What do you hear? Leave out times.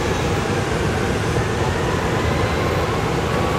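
Motors of radio-controlled construction models working over a steady hum. Several overlapping whines glide slowly up and down in pitch as the machines are throttled.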